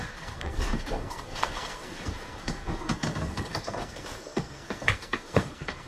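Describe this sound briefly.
Irregular knocking, clattering and creaking inside the cabin of a wrecked sailboat grinding on the rocks, loose gear banging around.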